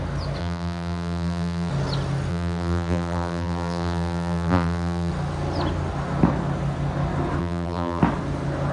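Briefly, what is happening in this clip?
A steady low mechanical hum.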